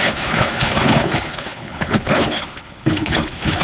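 Rummaging in a nylon backpack pocket: fabric rustling and small items knocking, on and off, with a quieter pause shortly before the end.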